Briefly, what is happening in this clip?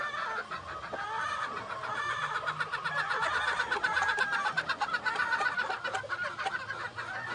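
Gamefowl rooster and hens clucking.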